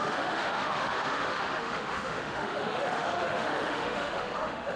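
Studio audience laughing: a swell of crowd laughter that starts at once and eases off near the end.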